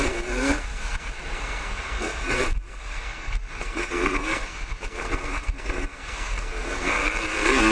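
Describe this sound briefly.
1996 Honda CR500's single-cylinder two-stroke engine revving hard under race load.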